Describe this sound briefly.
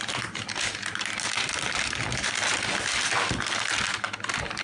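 Parchment paper crinkling and crackling under a wooden rolling pin as it is rolled back and forth over a sheet of chilled, stiff shortcrust pastry, in a steady run of irregular crackles.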